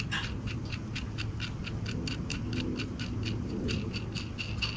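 A steady run of quick, even clicks, about five a second, over a low steady hum.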